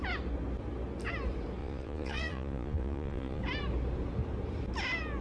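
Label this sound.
cat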